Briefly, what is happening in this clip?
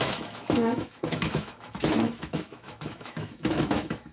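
Small steel biometric gun safe being pressed and struck on its lid, giving rapid repeated thumps and rattles.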